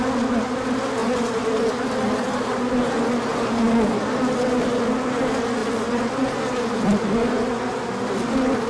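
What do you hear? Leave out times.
Many honey bees buzzing around a hive: a steady, dense hum that wavers slightly in pitch.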